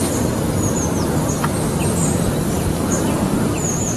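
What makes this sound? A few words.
outdoor ambience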